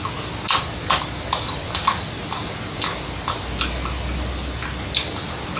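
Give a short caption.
A man chewing a mouthful of soft filled bread roll with his mouth closed.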